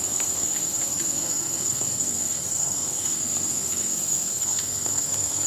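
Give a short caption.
Insect chorus shrilling steadily in one unbroken high-pitched tone.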